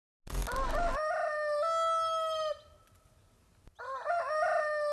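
Rooster crowing twice, each crow a long call of about two seconds that wavers at the start and then holds steady, the second beginning about four seconds in. A short, loud, noisy burst comes just before the first crow.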